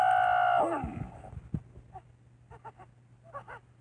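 A voice lets out one loud scream, held at a steady pitch for about a second before it drops away, followed by a few faint short clicks.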